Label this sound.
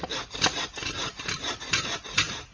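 hand saw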